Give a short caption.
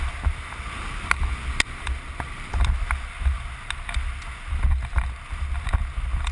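Wind buffeting the microphone on a fast downhill mountain-bike descent, with tyres hissing over dry dirt and frequent clattering knocks from the bike over bumps.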